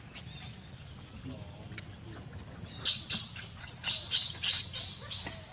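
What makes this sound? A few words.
monkey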